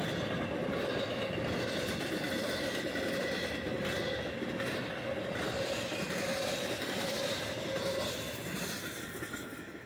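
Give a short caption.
Empty intermodal spine cars of a BNSF freight train rolling past, their wheels clattering over the rails.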